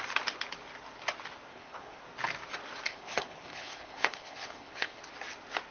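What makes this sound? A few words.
trading cards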